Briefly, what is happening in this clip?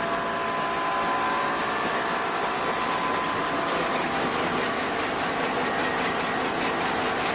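Log sawmill machine running steadily, its saws cutting through a log as spiked feed rollers drive it through. A dense, even whir of saw and motor.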